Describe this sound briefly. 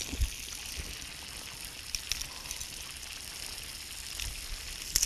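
Garlic cloves being peeled by hand with a small knife: a few short clicks and taps over a steady high hiss.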